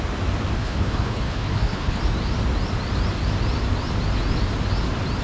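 Steady rush of flowing water. From about one and a half seconds in, a faint run of short rising chirps repeats about three times a second.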